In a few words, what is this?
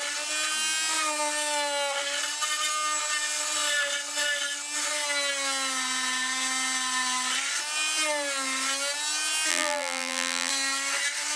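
oscillating tool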